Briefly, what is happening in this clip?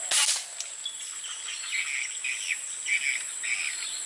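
Tropical forest ambience: a steady high drone of insects with birds chirping repeatedly. Three sharp cracks cut through it.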